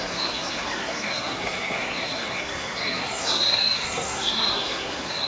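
Birds chirping and whistling in short, scattered calls at several pitches over a steady outdoor hiss. The calls grow a little louder and busier near the end.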